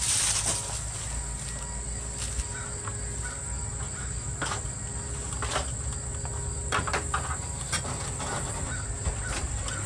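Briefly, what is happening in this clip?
A solar panel's metal frame being lifted and set onto the rails of a metal ground-mount rack: scattered knocks, clicks and scrapes of frame against rails.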